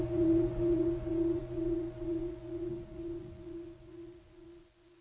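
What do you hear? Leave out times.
A Buddhist bowl bell ringing out.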